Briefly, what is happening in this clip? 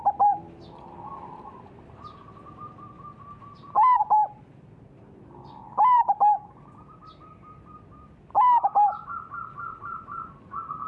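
Zebra dove (perkutut) cooing.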